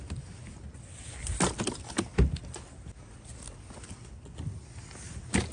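Several sharp knocks and thumps, the loudest about two and a half seconds in and another a little before the end, while a caught catfish is handled next to a plastic cooler.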